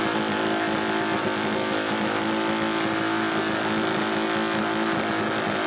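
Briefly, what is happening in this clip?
MV Agusta three-cylinder racing motorcycle engine warming up, running at a steady speed.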